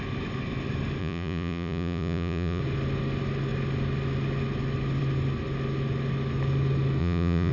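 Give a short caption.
Steady drone of a light helicopter's engine and rotor, heard inside the cabin.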